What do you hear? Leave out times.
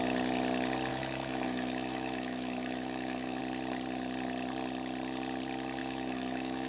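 2023 Audi RS5's twin-turbo 2.9-litre V6 idling on a cold start through 034 Motorsport high-flow catted downpipes and an AWE Touring exhaust.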